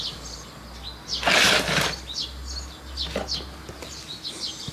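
Small birds chirping in the background, with a short rustle about one and a half seconds in.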